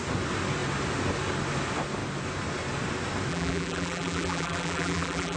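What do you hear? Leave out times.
Ferry engines droning steadily beneath wind buffeting the microphone and the rush of water from the wake.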